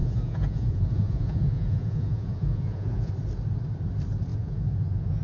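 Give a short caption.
Steady low rumble of engine and road noise heard inside a Hyundai Grand i10 Nios hatchback as it drives slowly on town roads.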